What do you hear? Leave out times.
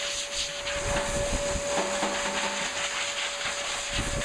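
Hairdryer blowing steadily: a rushing of air with a constant whine.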